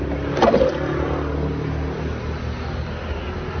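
Isuzu Trooper's side-hinged rear door unlatched and swung open with one sharp metallic clunk a little over half a second in. A steady low hum runs underneath.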